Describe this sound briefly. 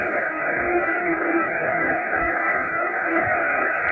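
ICOM IC-R71E shortwave receiver's loudspeaker giving out steady static and hiss on the 40-metre band in lower sideband, with no clear voice on the channel.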